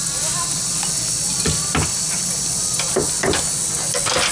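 Hand staple gun driving staples through roofing felt into a wooden frame: several sharp snaps, starting about one and a half seconds in and bunched near the end. A steady high hiss runs behind.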